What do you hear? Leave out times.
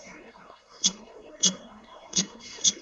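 Smartphone on-screen keyboard clicking with each key press as a word is typed. There are seven sharp, short clicks at an uneven pace.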